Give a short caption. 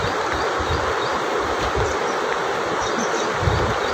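Swollen Painganga river in flood, its water rushing steadily past and over the road, with irregular low gusts of wind on the microphone.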